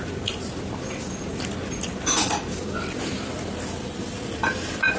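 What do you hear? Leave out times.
Light taps and crackles of crisp fuchka (panipuri) shells handled by hand over a plate and glass bowl.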